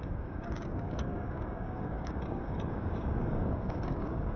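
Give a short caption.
Steady rumble of tyre and wind noise from an e-bike ride on wet pavement.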